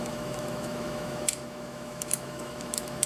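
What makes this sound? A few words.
plastic bag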